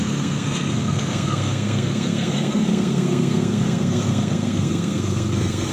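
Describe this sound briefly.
Motorcycle engine running steadily close by, with the hum of passing street traffic.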